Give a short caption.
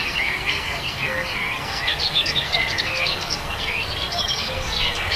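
Many songbirds singing together in a continuous chorus of chirps and trills.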